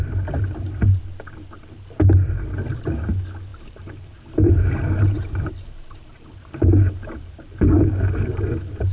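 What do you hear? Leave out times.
Paddle strokes from an open canoe.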